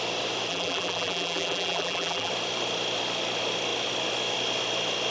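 Taiwan Railways local electric multiple unit standing at the platform, its onboard equipment running with a steady whir and a steady high whine.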